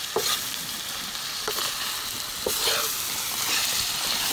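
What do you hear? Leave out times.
Chicken pieces sizzling in a black kadai, with a metal spoon scraping and clinking against the pan as it is stirred: a steady frying hiss broken by sharp clicks of the spoon.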